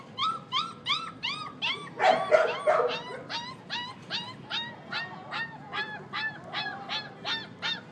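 Rottweiler puppy yelping and whimpering over and over, short high rising-and-falling cries at about two to three a second, with a louder, rougher burst about two seconds in.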